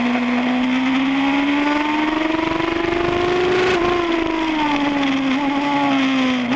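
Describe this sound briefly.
2007 Suzuki GSX-R1000 K7's inline-four engine at racing speed.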